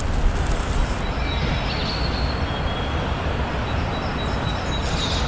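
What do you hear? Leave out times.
Outdoor city-park ambience: a steady low rumble of distant traffic, with small birds chirping now and then.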